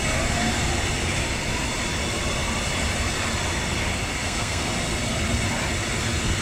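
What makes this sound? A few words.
freight train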